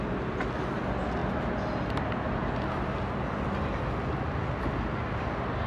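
Steady outdoor background noise, a low hum and hiss, with a few faint ticks.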